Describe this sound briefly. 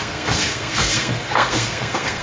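Heavy solid-wood table legs and blocks knocked and scraped on a concrete floor as they are shifted into place.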